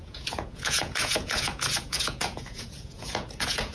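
A large deck of oracle cards being shuffled by hand, the cards flicking and slapping against each other in quick crisp strokes several times a second, with a short pause a little before three seconds in.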